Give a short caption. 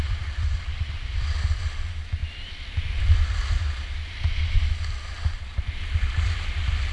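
Wind rumbling on the microphone, over a steady hiss of skis sliding on snow that swells and fades from turn to turn.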